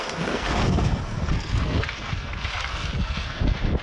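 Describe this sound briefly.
Wind buffeting the microphone of a body-worn camera in loud, uneven gusts.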